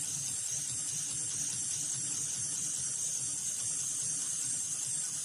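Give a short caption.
HighTex 71008R heavy-duty automatic rope sewing machine running, its needle stitching through a thick climbing rope with a steady fast whir and high hiss.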